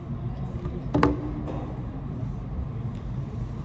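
Low steady background rumble, with a single sharp knock about a second in as a phone is set down on the tabletop.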